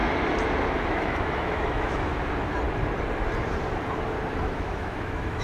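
Jet airliner engine noise: a broad rumble with a steady hum in it, slowly fading as the aircraft moves away.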